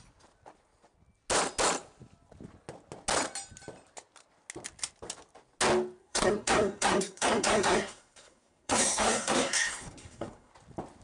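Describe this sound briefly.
Pistol fired in quick strings of shots, with steel targets clanging and ringing when hit.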